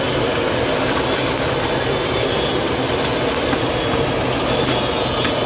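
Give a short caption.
Steady rushing, hissing noise at a large steaming biryani pot as parboiled rice is tipped into it from a big aluminium pot.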